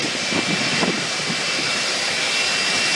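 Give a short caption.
Boeing 747's four jet engines running: first a steady high whine over a rumble as it taxis.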